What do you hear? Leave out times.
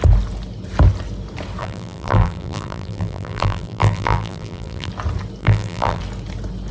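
Wooden spoon stirring a thick fish-paste, coconut-milk and mushroom mixture in a plastic bowl, with irregular knocks of the spoon against the bowl.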